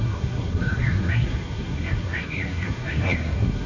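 Birds calling: a series of short, high chirping notes that glide up and down, starting about a second in, over a steady low rumble.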